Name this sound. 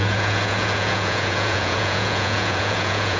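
vacuum cleaner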